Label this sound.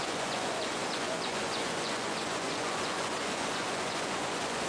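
bird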